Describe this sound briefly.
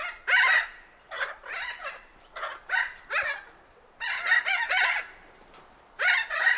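Thick-billed parrots giving repeated alarm and contact calls, some singly and some in quick runs, over background wind noise.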